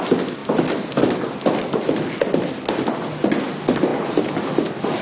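Brisk footsteps of hard-soled shoes on a hard, polished corridor floor, a quick even stride of about two to three steps a second.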